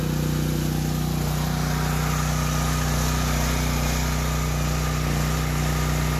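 Generac MegaForce 6500 portable generator's engine running steadily at governed speed under an electrical load, holding its pitch with the output at about 60.9 Hz.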